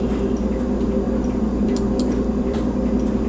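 A few faint computer mouse clicks over a steady low hum: two close together a little over one and a half seconds in and another about half a second later.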